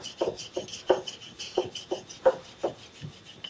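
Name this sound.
rolling pin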